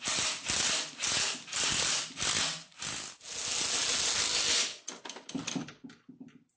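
Ratchet wrench on a long extension running in a motor mount bolt: several short ratcheting bursts about half a second apart, then one longer continuous run of about a second and a half, then a few light clicks.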